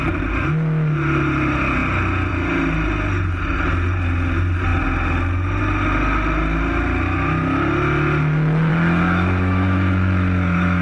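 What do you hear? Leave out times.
KTM 1190 Adventure S's V-twin engine under way on a climb, its pitch rising under throttle and dropping again with each gear change or roll-off.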